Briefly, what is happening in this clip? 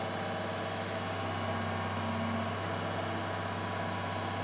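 A mobile crane's engine idling steadily, a low, even hum.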